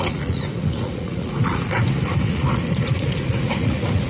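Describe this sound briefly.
A dog chasing a flirt-pole lure on grass: scattered short scuffs and dog sounds over a steady low rumble.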